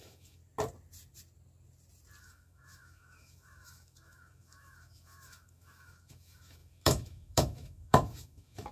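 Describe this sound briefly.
Dry maize husks being torn and stripped by hand, giving sharp, crackly snaps.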